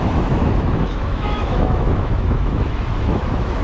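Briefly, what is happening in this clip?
Road traffic: cars and minibuses driving past close by on a busy city street, a steady rumble with wind buffeting the microphone.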